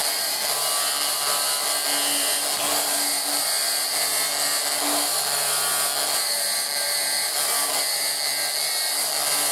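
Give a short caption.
Rotary carving tool running steadily, its bit engraving flower rosettes into hard maple with a constant high hiss. A low motor hum rises and falls as the cut loads the bit.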